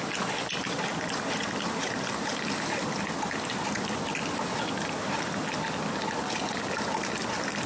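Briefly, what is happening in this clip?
A dog chewing and biting at a large raw bone-in steak.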